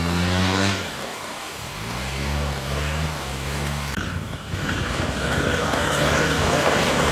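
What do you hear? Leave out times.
Land Rover Discovery TD5's tuned five-cylinder turbodiesel held at high revs as it churns through deep mud, with mud and water splashing.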